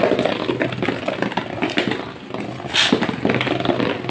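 Homemade cardboard Beyblade tops spinning in a cardboard stadium: a steady rattling whir from their tips running on the floor, with a few sharp clacks as they strike each other, the loudest about three seconds in.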